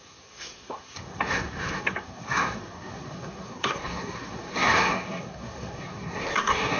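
Wooden link chain of a homemade gumball-machine lift running over its wooden sprocket, starting about a second in: a steady rattling rumble of links and screw heads, with occasional sharp clicks.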